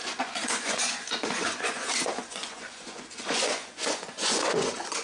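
Cardboard box being opened and a metal briefcase barbecue slid out of it: irregular rustling, scraping and light knocks of cardboard, louder in the last couple of seconds.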